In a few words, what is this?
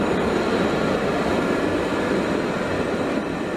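tram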